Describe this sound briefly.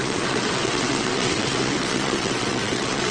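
Hurricane wind blowing hard with rain and breaking surf, the wind buffeting the microphone.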